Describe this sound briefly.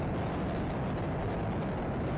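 Motorcycle underway, its engine and the rush of wind picked up by an action camera mounted on the bike, a loud, steady, unchanging noise.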